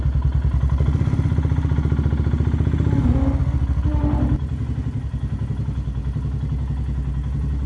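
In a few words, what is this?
motorcycle engine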